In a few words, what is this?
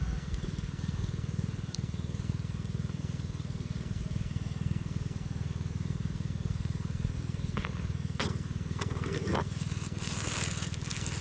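dry leaves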